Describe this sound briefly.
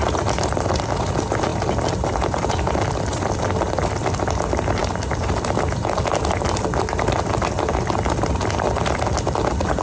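Thick tomato sauce bubbling in a pot: steam rising through the sauce bursts at the surface in a continual, irregular stream of small pops.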